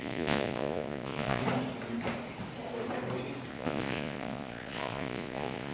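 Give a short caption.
Wrestlers' bodies hitting and scuffing on a foam wrestling mat.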